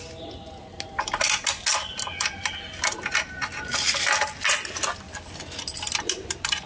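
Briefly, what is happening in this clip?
Small metal and plastic parts of a motorcycle mirror and its indicator clicking and clinking as they are handled and fitted together by hand. The clicks are irregular.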